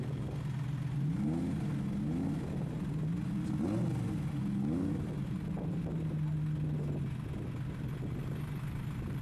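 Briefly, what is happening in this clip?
Lamborghini Gallardo's V10 engine idling with several quick throttle blips.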